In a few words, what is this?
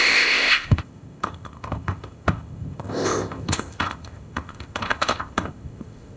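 toy drill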